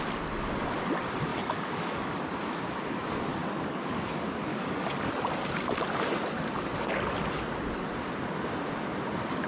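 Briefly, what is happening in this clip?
Shallow river running steadily.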